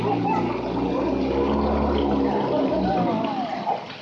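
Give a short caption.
Swimming-pool ambience: running and splashing water with scattered distant voices of people and children.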